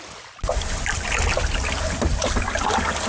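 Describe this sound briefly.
Wind noise on the microphone over water lapping around a kayak.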